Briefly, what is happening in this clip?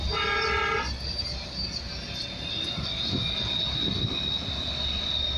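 Bolero Maxi Truck driving, heard from inside the cab.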